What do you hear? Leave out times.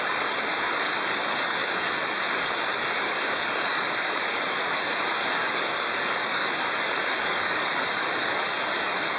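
Yamaha WR250X's single-cylinder four-stroke engine pulling away.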